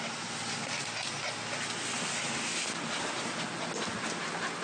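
Puppy breathing and sniffing right at the phone, with a few faint clicks and knocks.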